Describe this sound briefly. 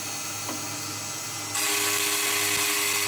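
CNC lathe's live-tool end mill milling flats on a round bar.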